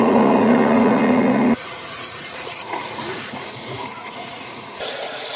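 Garbage disposal running with water, a steady hum that cuts off abruptly about one and a half seconds in. Fainter water sounds follow, then tap water pouring into the sink drain near the end.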